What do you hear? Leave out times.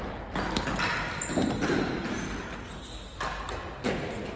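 Real tennis rally: the hard ball struck by rackets and bouncing off the court's walls, floor and penthouse roof. About six sharp knocks, each ringing out in the hall's long echo.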